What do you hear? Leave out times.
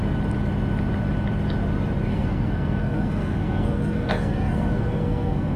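Cabin noise inside a Boeing 737 airliner on approach.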